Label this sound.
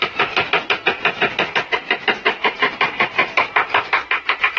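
hand sanding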